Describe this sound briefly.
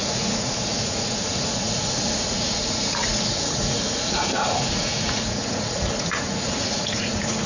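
A fizzing bath ball dissolving in a basin of water, a steady faint hiss. Now and then there are small splashes and drips as hands move in the water.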